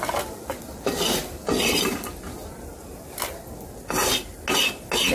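A perforated steel spoon scrapes and clinks against a metal kadai while scooping out fried whole mini bitter gourds. About six short scrapes come at irregular intervals.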